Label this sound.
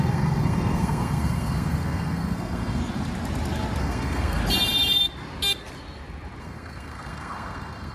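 road traffic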